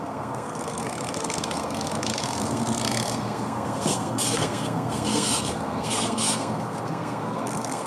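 A sharpened wooden popsickle stick scraping old paint off a metal gauge-stand base in a series of short, scratchy strokes, with a light tap about three and a half seconds in.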